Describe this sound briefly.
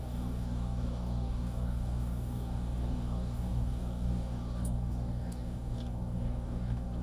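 Hot air rework station blowing on a circuit board.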